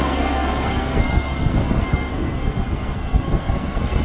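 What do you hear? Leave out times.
Diesel farm tractor engine running under load as it pulls a tine cultivator through the soil.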